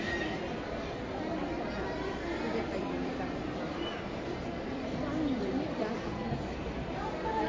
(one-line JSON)
{"title": "Mercado Central de Cusco (central market Cusco-Perú)", "date": "2007-12-23 10:00:00", "description": "Soundscape of central market San Pedro of Cusco, Perú.", "latitude": "-13.52", "longitude": "-71.98", "altitude": "3260", "timezone": "America/Lima"}